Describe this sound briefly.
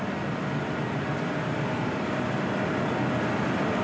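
Steady low machinery hum over an even rushing noise: a ship's running machinery heard on deck.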